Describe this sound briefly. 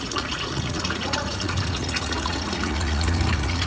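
Water running and splashing steadily.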